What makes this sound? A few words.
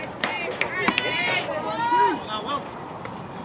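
cheering voices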